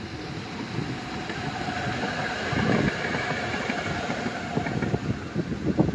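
Brussels MIVB rail vehicle running along the track, growing louder, with a faint steady whine. From about four and a half seconds in its wheels clack rapidly over the rail joints.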